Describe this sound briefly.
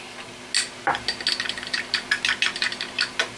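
Long cooking chopsticks beating raw eggs in a wooden bowl, a fast clicking and sloshing rhythm in two spells. Sharp taps between the spells are eggs being cracked.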